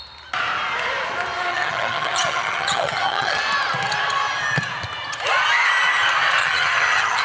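Live basketball court sound: a noisy crowd in the arena, sneakers squeaking on the hardwood floor and a basketball being dribbled. It starts about half a second in, and there is a sharp thud about four and a half seconds in.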